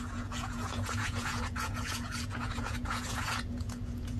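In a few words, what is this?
glue bottle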